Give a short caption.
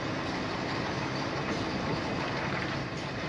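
Steady machinery noise from an automatic high-frequency panel press line for glued wood panels, with a low hum that comes and goes.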